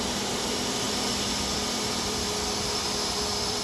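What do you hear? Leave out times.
Airbus A320 jet engines running.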